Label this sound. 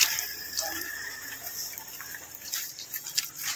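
footsteps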